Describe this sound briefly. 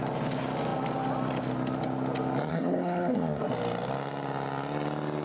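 Portable fire pump's engine running hard under load.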